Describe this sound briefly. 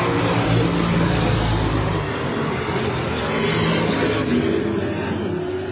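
A pack of Limited Late Model stock cars racing on a short oval track at full throttle. The engine sound swells and fades again and again as the cars come past and move away.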